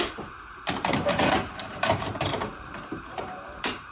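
Irregular run of light mechanical clicks and clacks, busiest about a second in and ending with one sharp click near the end, over a faint steady whine.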